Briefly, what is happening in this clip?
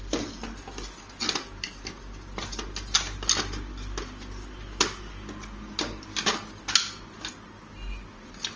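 Irregular sharp clicks and light knocks of plastic and sheet-metal parts being handled and fitted together on an HP LaserJet P1102 laser printer during reassembly.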